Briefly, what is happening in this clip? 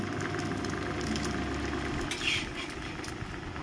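Egg and roti frying in oil in a hot pan, sizzling steadily.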